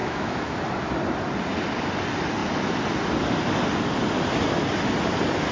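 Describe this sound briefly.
Ocean waves breaking and surf washing in a steady rushing noise. The character of the rush changes abruptly a few times.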